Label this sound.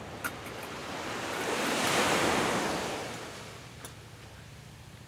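ocean waves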